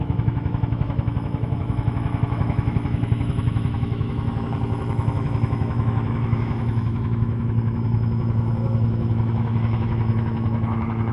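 Helicopter flying overhead: a steady, fast rotor chop over an engine hum, heard from below and at a distance.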